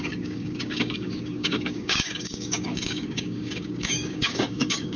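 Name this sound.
metal tools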